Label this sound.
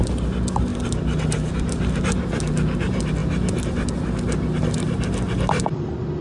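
dog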